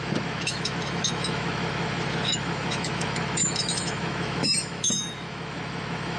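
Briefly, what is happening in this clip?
Metal clinks and clicks of a wrench working a pipe fitting.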